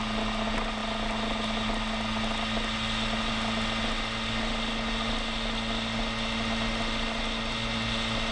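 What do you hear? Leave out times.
Vehicle engine pulling under acceleration.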